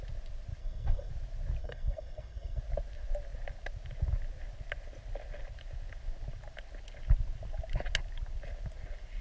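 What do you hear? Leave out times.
Underwater sound picked up by a camera submerged in a river: a low, muffled rumble of water moving around the housing.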